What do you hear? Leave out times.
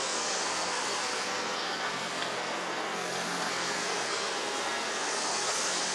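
Steady street traffic noise with a low, even hum underneath.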